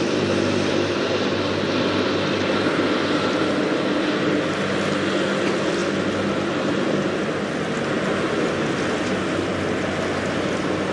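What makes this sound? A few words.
ship engine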